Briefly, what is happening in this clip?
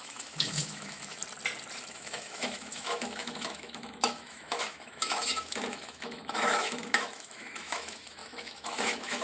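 Steel ladle stirring a thick masala paste in an aluminium pot, scraping and clinking against the pot's sides and bottom in irregular strokes.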